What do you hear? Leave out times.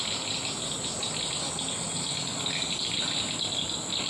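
Steady insect chorus: an unbroken high-pitched trill with dense, rapid chirping below it, running on without a break.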